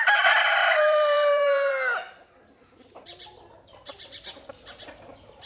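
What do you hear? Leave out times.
Roosters crowing.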